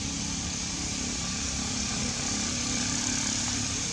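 A steady low engine hum, holding an even pitch, over a constant background hiss.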